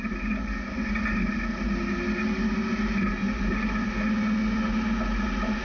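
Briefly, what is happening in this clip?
Jeep driving along a dirt trail: a steady engine drone over a heavy low rumble of the vehicle.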